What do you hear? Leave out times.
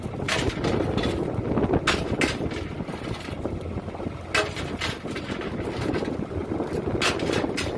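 An engine idling steadily.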